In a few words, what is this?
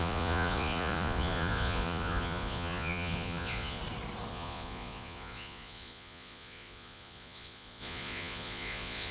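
bird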